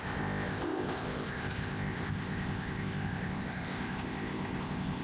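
Road traffic: a box truck and motorcycles passing on a town street, engines running with a steady low drone over road noise.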